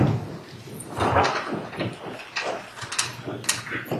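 A roomful of people sitting down after being told to be seated: chairs moving and scattered knocks and rustling, coming irregularly.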